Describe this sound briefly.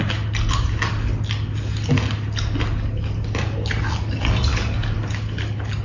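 Two people crunching and chewing fuchka (pani puri), the crisp hollow puris cracking as they are bitten, in scattered short crunches with a few sharper ones, over a steady low hum.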